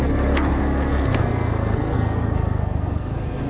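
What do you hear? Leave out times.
Boat engine running steadily with a low hum.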